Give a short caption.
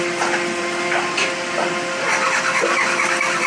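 Pine boards and a glue bottle handled on a wooden workbench fitted with pipe clamps: scattered knocks and clicks over a faint steady hum.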